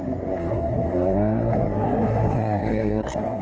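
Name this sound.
ATV engine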